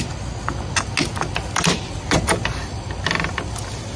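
Scattered plastic clicks and taps as a rear wiper blade's plastic cover is hooked and fitted onto the wiper arm, about half a dozen separate clicks, the loudest a little past one and a half seconds in.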